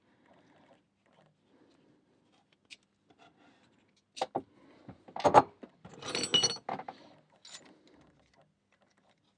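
Metal lock cylinders and keys clinking and jangling as they are handled on the bench: a few separate clicks, then a burst of ringing clinks around the middle.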